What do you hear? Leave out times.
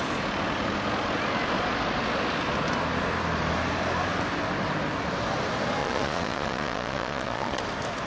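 Steady street traffic noise, a continuous hiss and rumble of passing cars.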